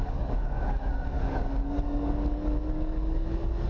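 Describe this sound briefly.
McLaren 650S's twin-turbo V8 heard from inside the cabin while lapping a track, its note climbing steadily under acceleration and dropping back sharply several times, over a steady low rumble.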